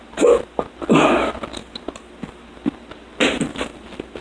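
Eating sounds at a table: a fork clicking and scraping on a dinner plate, with intermittent close-up chewing. A sharp click right at the start, then a few short scrapes and mouth noises.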